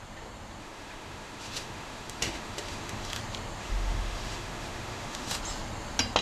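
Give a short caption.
Kitchen knife chopping king oyster mushrooms on a cutting board.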